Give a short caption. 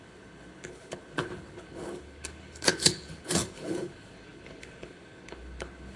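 Small neodymium magnetic balls clicking and clattering as they are snapped together and pulled apart by hand, in irregular sharp clicks, sometimes several in quick succession.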